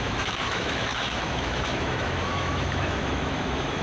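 Twigs and dry leaves crackling and rustling in two short bursts, about half a second and a second in, over a steady low background rumble.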